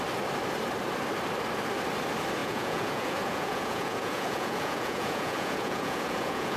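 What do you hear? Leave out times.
River water rushing past steadily, an even hiss of flowing water.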